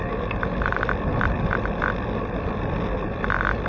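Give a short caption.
Wind and road rumble on a bicycle's handlebar-mounted camera while riding, with scattered light rattles and clicks from the bike.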